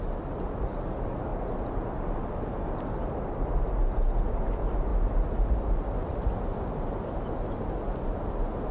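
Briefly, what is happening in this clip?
Crickets chirring in a steady pulsing trill over a broad, even hiss of distant road traffic below, with scattered low thumps.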